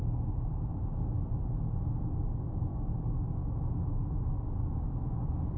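Steady road and engine rumble inside a moving car's cabin at highway speed.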